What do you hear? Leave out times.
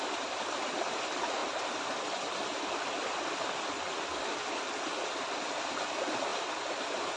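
Small rocky stream rushing steadily over a low cascade of rocks.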